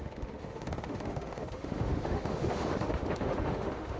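Wind buffeting the microphone of a rider on a moving electric motorcycle, with a steady, dense rumble of rushing air and road noise.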